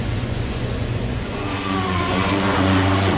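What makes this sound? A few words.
air sander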